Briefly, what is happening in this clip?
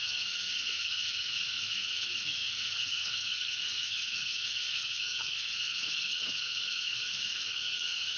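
Steady, shrill chorus of insects, an unbroken high-pitched buzz with a fine rapid pulse in it.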